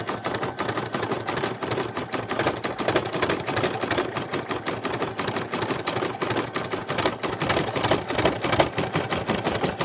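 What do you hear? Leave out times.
Brother SE1800 embroidery machine stitching a satin-stitch border around fabric appliqué, its needle running in a fast, steady rhythm of rapid clattering strokes.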